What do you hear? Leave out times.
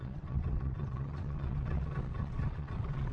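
Boat engine running steadily, a low rumble with a faint steady whine above it.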